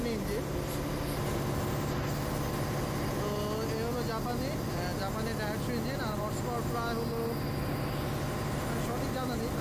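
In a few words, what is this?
marine diesel engine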